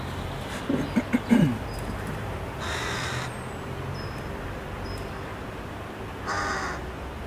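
Crow cawing twice: a short call about three seconds in and another near the end. A few short, low sounds come about a second in, louder than the calls.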